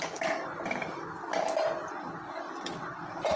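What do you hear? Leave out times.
A metal can clinking and knocking against a ceramic bowl as canned sweet corn is shaken out into it. There are several sharp clinks with a short ring, irregularly spaced.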